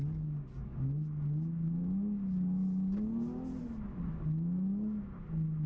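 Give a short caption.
Nissan 370Z Nismo's 3.7-litre V6, heard from inside the cabin, revving up and down again and again as the car is drifted with traction and stability control switched off.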